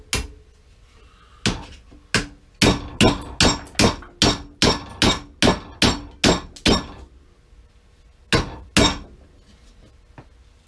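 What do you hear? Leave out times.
Hammer blows on a metal bar clamped in a bench vise, shaping it for a brick jointer.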